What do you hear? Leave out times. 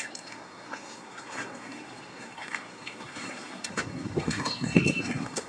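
Shallow water in a plastic kiddie pool splashing and trickling as a 12-week-old Golden Retriever puppy paws at it.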